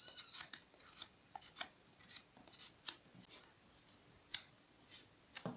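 Kitchen knife shaving the skin off a raw pumpkin in short, irregular scraping strokes, roughly two a second, with a sharper click about four and a half seconds in.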